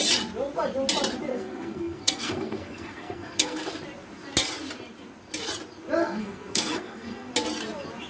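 Metal spatula scraping and clanking against the inside of a large aluminium wok while stir-frying chicken and carrot strips, about one stroke a second.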